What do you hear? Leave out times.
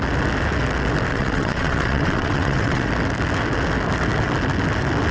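Steady wind rush and road noise on a camera riding along on a racing bicycle at speed, an even roar with no breaks.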